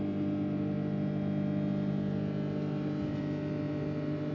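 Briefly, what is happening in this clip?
Sharp microwave oven running with a steady electrical hum, a bag of popcorn turning on the turntable before any kernels have begun to pop.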